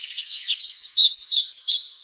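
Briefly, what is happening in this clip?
Birds chirping.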